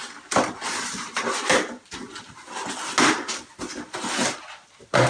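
Cardboard box being handled and opened by hand: rustling and scraping of cardboard, with four sharp knocks, the loudest near the end.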